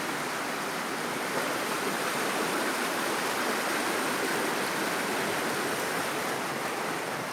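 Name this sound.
stream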